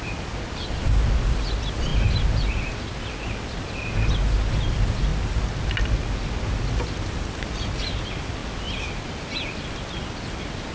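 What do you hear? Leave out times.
Small songbirds chirping in short, repeated notes over a low, uneven rumble.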